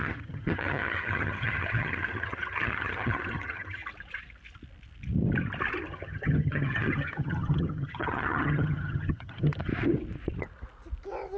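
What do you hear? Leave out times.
Pool water heard through a submerged microphone: muffled sloshing and gurgling with irregular knocks and bubbling.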